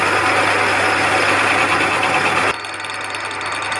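Metal lathe taking a roughing cut in mild steel bar: a steady noisy cutting sound over the hum of the lathe running. About two-thirds of the way through the cutting sound stops abruptly, leaving the lathe's hum.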